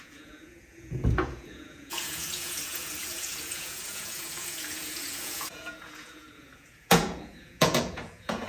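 Tap water running into a kitchen sink for about three and a half seconds while an oven tray is rinsed. A dull thump comes about half a second in, and three sharp knocks near the end.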